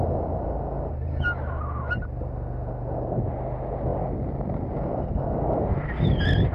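Motorcycle engine running steadily on the road, with wind and road noise. A few brief high whistling tones come through about one and a half seconds in and again near the end.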